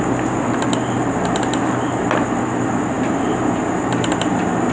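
A single sharp computer mouse click about two seconds in, over a steady hum and hiss from the recording microphone.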